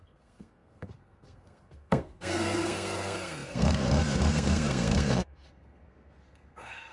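Husqvarna 445 two-stroke chainsaw running at high revs, then cutting through a cardboard box with a louder, wavering engine note before cutting off suddenly. A sharp knock comes just before the saw starts, and small knocks and rustles come before that.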